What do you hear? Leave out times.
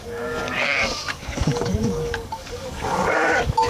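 Sheep bleating.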